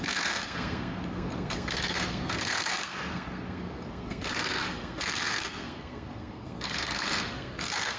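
Cordless impact driver hammering on the wheel bolts of a power wheelchair's rear wheel, in about seven short bursts, each under a second, with pauses between them.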